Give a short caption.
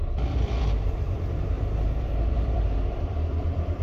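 Volvo B9TL double-decker bus under way, heard from the upper deck: a steady low drone from its diesel engine mixed with road noise.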